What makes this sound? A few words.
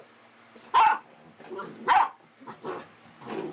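dog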